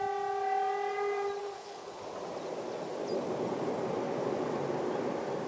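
Diesel locomotive horn of a 2TE10M sounding one steady blast of about two seconds. It is followed by the steady noise of the approaching freight train, which swells slightly.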